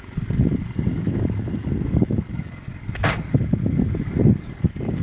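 Arctic Cat Wildcat Sport UTV engine revving in uneven bursts of throttle as the machine crawls up a granite rock ledge. There is a brief sharp high-pitched sound about three seconds in.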